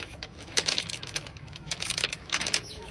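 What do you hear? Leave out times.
Otter rolling on river pebbles.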